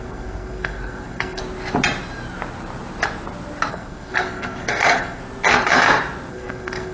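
Steel surgical instruments (hemostats and forceps) clicking and clinking as they are handled, about a dozen separate ticks, with a cluster of louder clinks about four and a half to five and a half seconds in.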